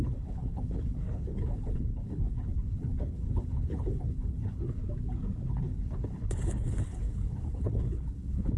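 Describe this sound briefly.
Wind buffeting the microphone, a heavy, unsteady low rumble.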